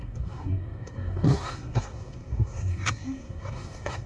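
Hardcover colouring book being closed and lifted off a cutting mat: faint rustles and a few light knocks, the loudest about one and a half seconds in.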